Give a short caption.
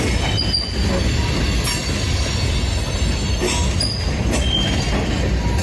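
Freight train cars, covered hoppers and tank cars, rolling past: a steady low rumble of steel wheels on rail, irregular clicks and clanks over the rail joints, and brief high-pitched wheel squeals.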